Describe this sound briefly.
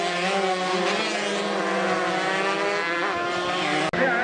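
Several tuned two-stroke Yamaha RX-King race motorcycles revving hard together as they pass through a corner, their overlapping engine notes drifting slightly in pitch.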